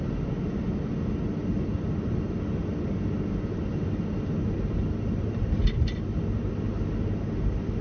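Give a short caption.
Steady low rumble of a car driving on a snow-covered highway, heard from inside the cabin, with a few brief clicks.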